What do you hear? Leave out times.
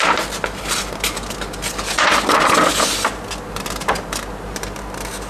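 Packaging being handled and opened by hand.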